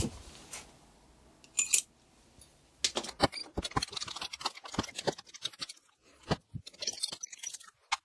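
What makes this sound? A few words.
heat gun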